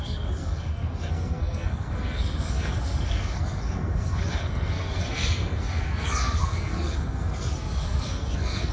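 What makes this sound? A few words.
bird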